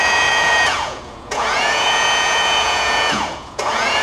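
Hydraulic pump motor driving the jacks that bend a truck's front axle, run in short bursts to push the ram. It whines steadily and winds down about half a second in. It starts again with a rising whine, stops a little past the middle, and makes one more short run near the end.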